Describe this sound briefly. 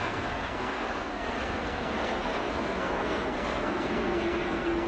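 Boeing 777-300ER's GE90 turbofans on the landing rollout.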